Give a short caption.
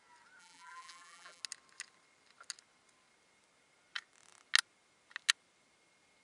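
Small, sharp metal clicks and ticks as a pocket knife's parts are fitted together and its replacement blade is worked in the frame, scattered singly and in quick little runs.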